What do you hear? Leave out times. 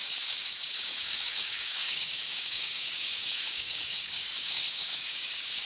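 Handheld angle grinder with a flap disc running steadily: an even high whine over a hiss.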